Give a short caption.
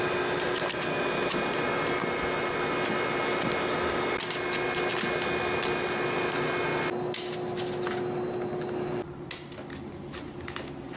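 A steady motor hum with scattered clicks and scrapes of a spatula against a stainless steel mixing bowl, and the soft squish of thick batter being folded and poured.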